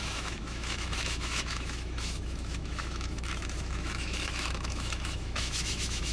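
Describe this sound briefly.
Black leather gloves rubbing and creaking against each other.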